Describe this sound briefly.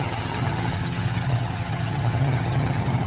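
Demolition derby pickup truck engines running with a loud, steady low drone.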